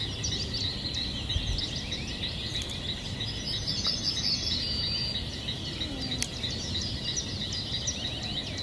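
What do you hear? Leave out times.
Outdoor wildlife ambience.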